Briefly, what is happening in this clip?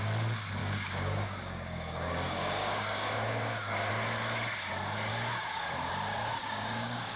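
Semi-truck tractor's diesel engine revving up and down under hard load as the truck drifts, with the spinning rear tyres squealing and hissing on the asphalt.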